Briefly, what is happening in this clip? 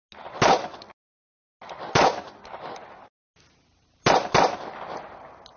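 Five pistol shots from a Nighthawk Custom Bull Commander, a 1911 in .45 ACP.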